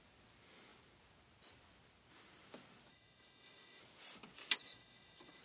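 Two short high beeps from a Brother PR600-series embroidery machine's touch panel, about three seconds apart, each with a click, the second click sharper and louder, amid light handling noise.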